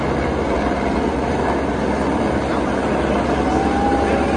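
Helicopter flying in overhead, its rotor and engine making a steady low drone under crowd chatter. Near the end a long whistle from the crowd holds one note, then rises sharply.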